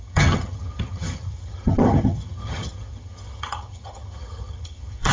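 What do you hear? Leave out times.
Tools and metal parts being handled.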